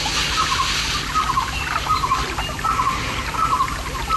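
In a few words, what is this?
bird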